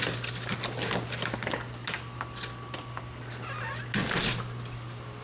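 A door fitted with window blinds being opened: irregular clicks and rattles, with a loud burst of rattling about four seconds in.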